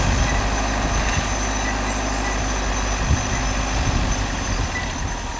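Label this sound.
SUV engine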